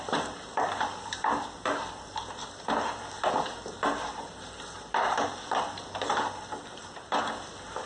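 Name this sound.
stirring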